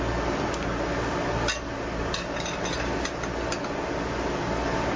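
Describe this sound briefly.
Scattered metallic clinks and taps of an open-end wrench turning nuts on threaded steel rods bolted through a steel wheel rim, over a steady mechanical hum.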